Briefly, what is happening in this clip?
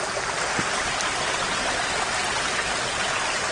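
Small rocky forest creek running steadily over stones, an even rushing trickle.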